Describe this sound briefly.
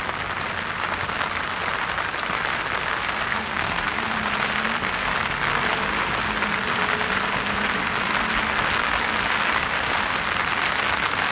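Light rain pattering on an umbrella, a steady fine hiss of drops.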